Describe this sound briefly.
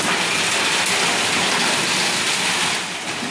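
Nice Spido 6000 ceiling-mounted garage door opener running, driving a sectional garage door along its overhead rail with a steady hiss and low hum.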